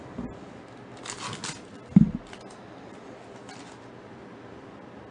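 Foil trading-card pack being torn open and crinkled, in short crackly bursts about half a second and a second in. A dull thump comes just under two seconds in, followed by a faint rustle of cards.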